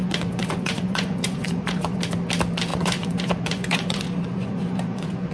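Tarot cards being handled: a run of light, irregular clicks and taps, over a steady low hum.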